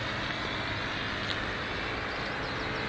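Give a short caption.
Radio-controlled model airplane's engine buzzing in flight. Its pitch slides down as the plane moves away.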